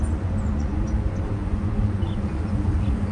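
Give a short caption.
A steady low rumble with a faint hum runs throughout.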